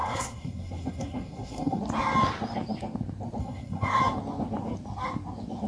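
Chickens clucking: about four short calls a second or two apart, the longest and loudest a little under two and a half seconds in.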